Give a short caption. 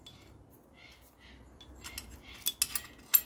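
Screwdriver clicking and scraping against a bolt and the metal engine casing as a bolt is worked loose.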